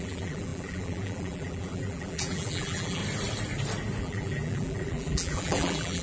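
A ceramic cup set down on an espresso machine's metal drip tray with a few clinks, then louder knocks near the end as a stainless milk pitcher is handled, over a steady low hum.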